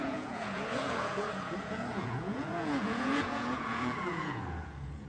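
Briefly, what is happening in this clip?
Drift car at full drift: the engine revs hard, its pitch swinging up and down again and again as the throttle is worked, over tyres squealing and skidding as the rear wheels spin and smoke.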